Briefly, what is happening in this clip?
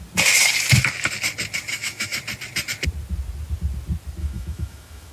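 A couple of soft knocks as a marker is put down and a coloured pencil picked up.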